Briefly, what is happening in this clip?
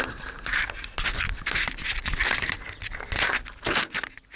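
Handling noise from a small handheld camera: irregular rustling, scraping and crackling against the microphone, with occasional sharper knocks.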